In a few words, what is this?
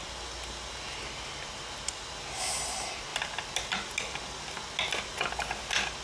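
plastic toys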